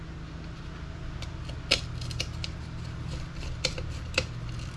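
Light clicks and taps of small plastic RC buggy parts and screws being handled on a workbench, with a few sharper clicks about two seconds in and around four seconds in. A steady low hum runs underneath.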